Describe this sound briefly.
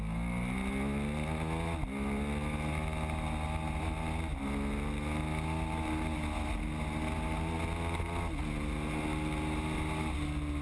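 Ducati Streetfighter's L-twin engine at full throttle on track.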